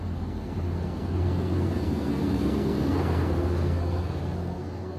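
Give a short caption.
Tractor driving past on a wet road.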